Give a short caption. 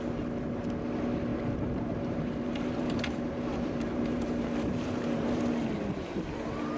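Tour boat's engine running at a steady pitch under wind buffeting the microphone and water washing past the hull.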